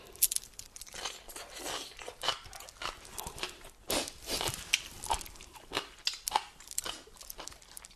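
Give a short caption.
A person chewing and biting through crisp raw vegetables (cabbage leaves and shredded green papaya salad) close to the microphone, with irregular crunches throughout.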